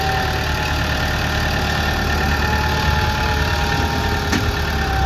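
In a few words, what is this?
bulldozer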